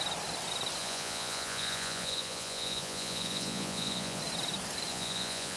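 Night ambience: a cricket chirping in a steady series of short pulsed chirps, two to three a second, over an even hiss.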